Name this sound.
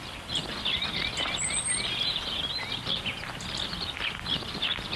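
bird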